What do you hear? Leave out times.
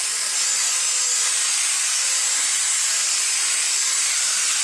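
Angle grinder with a diamond polishing pad running against a tile edge: a loud, steady high hiss.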